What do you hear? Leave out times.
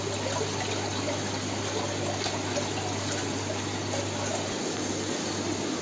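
Steady running, trickling water from the aquarium setup, with a low steady hum and a few faint clicks.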